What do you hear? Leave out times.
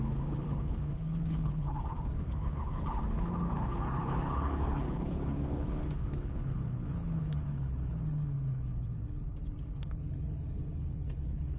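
1990 Fox-body Mustang's 5.0 V8 running hard, heard from inside the car.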